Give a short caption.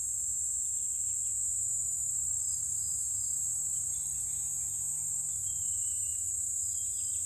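A steady, high-pitched chorus of forest insects, with short rasping trills that come and go over it and a low hum underneath.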